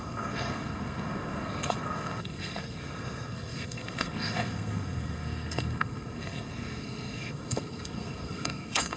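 Fishing rod and reel being handled and cast: scattered light clicks and rustles over faint outdoor ambience, then a sharp click near the end, the loudest sound.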